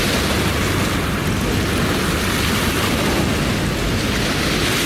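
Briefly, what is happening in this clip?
Small sea waves breaking and washing over a shingle beach.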